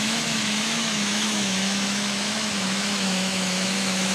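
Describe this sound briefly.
Limited pro stock pulling tractor's turbocharged diesel engine running flat out under load while pulling the sled.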